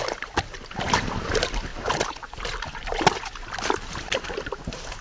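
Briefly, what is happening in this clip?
A pike being hauled by hand up through an ice-fishing hole: irregular splashing and scraping as the line comes in and the fish comes out of the water onto the snow.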